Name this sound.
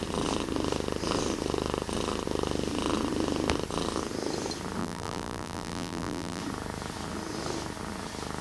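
cat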